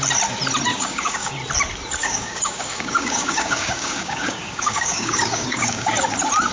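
A pack of African wild dogs gives many short, high-pitched twittering chirps, with a low, repeated pulsing sound beneath them.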